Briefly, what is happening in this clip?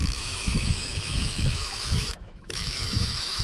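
Conventional fishing reel being cranked by hand.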